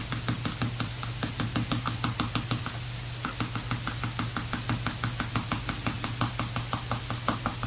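Derwent Lightfast colored pencil scribbling on paper in quick, even back-and-forth strokes, about five or six a second, faint, with a brief pause midway.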